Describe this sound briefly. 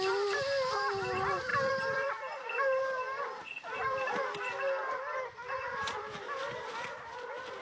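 A pack of Porcelaine hounds baying together on the trail of a wild boar.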